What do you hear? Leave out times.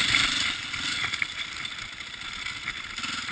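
KTM 450 single-cylinder four-stroke dirt bike engine under way, revving up and easing off several times as the throttle is opened and closed.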